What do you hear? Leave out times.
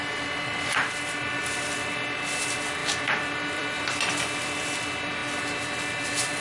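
Chef's knife cutting a head of cabbage on a wooden cutting board.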